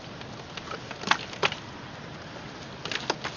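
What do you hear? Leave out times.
Hands working wet clay mud in shallow muddy water: scattered wet splats and splashes.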